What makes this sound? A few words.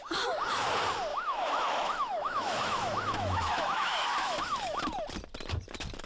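siren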